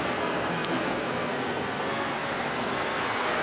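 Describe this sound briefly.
Steady rushing noise of a Long Island Rail Road M-7 electric multiple-unit train running through on the tracks.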